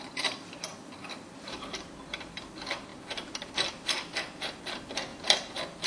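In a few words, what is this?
pump parts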